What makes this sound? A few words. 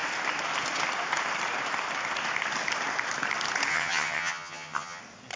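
applause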